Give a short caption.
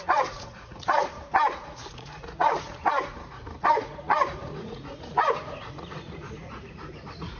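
Belgian Malinois barking at a decoy held in a hide, guarding him in the ring-sport search-and-bark.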